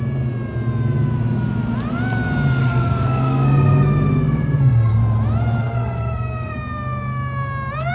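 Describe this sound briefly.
Fire apparatus siren, wound up again and again with quick rises, each time coasting slowly down in pitch, typical of a mechanical siren.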